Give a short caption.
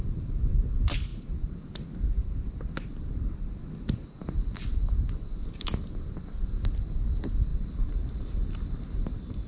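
Campfire crackling.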